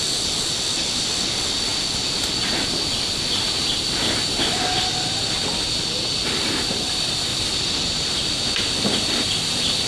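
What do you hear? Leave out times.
Steady high-pitched drone of an insect chorus.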